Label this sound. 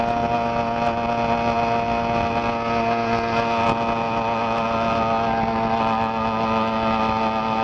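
bicycle engine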